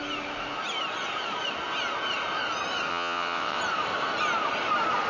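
A flock of birds calling: many short, falling calls overlapping one another over a steady hiss.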